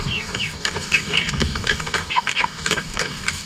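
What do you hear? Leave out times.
A flock of six-week-old Cornish Cross broiler chickens peeping and clucking without pause: many short, overlapping, downward-sliding peeps.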